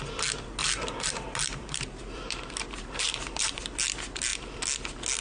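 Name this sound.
ratchet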